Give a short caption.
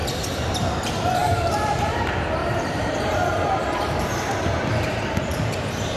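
A basketball bouncing on a hardwood gym floor as it is dribbled, with indistinct voices echoing around the large hall.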